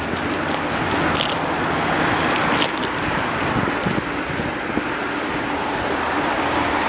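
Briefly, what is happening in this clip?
Wind buffeting the microphone of a phone carried on a moving bicycle, with road traffic passing alongside. Short clicks and knocks break in now and then.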